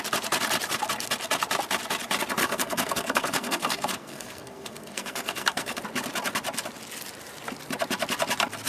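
Raw green banana being sliced on the blade of a stainless-steel box grater: rapid rasping strokes in several runs, with short pauses about three and a half seconds in and again past the middle.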